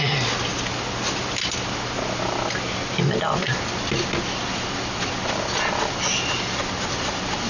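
Tabletop handling sounds of paper-craft work: craft tools and paper being picked up, moved and set down on a desk, with a few sharp clicks, one about one and a half seconds in and two close together about four seconds in.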